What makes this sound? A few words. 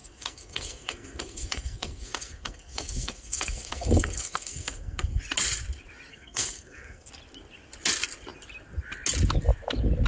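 cracking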